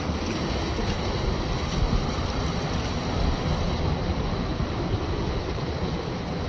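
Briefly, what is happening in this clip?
Steady rushing water. Under it, the faint whine of the RC crawler's small electric motor rises and falls in pitch as it is driven.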